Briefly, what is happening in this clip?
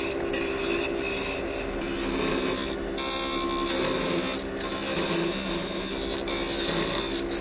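JET wood lathe running with a steady motor hum while a roughing gouge cuts a spinning wooden handle blank, a continuous hiss of wood being shaved.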